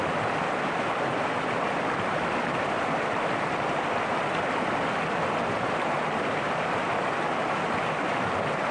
Chaos du Chéran, Sent. de la Passerelle, Cusy, France - Le Chéran
Au bord du Chéran la rivière des Bauges qui se jette dans le Fier à Rumilly. Débit minimum en cette période de sécheresse.
France métropolitaine, France, 4 August 2022